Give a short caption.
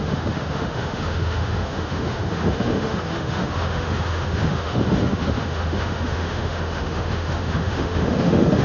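Water rushing and splashing at a moving boat's bow, with wind on the microphone and a steady low engine hum underneath.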